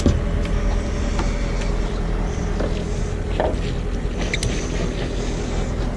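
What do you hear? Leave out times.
Boat engine running steadily, a low even hum, with scattered knocks and clicks of gear and fish being handled on the deck.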